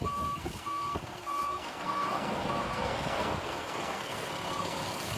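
Truck back-up alarm beeping in an even series, about one and a half beeps a second, over the truck's engine running as the flatbed reverses; the beeping stops near the end.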